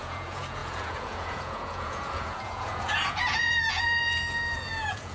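A chicken crows once: a single long call of about two seconds starting about three seconds in, over the clucking of caged laying hens and a steady low hum.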